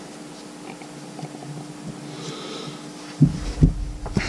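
Handling noise as a cotton t-shirt is turned over and its collar tag fingered on a tabletop, with a few short low thumps from about three and a half seconds in. A faint steady hum runs underneath.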